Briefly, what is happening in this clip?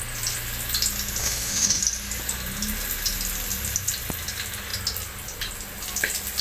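Chopped garlic sizzling in a little hot oil in a metal wok, the sizzle starting suddenly as it is tipped in, while a wooden spatula stirs it and clicks and scrapes against the pan.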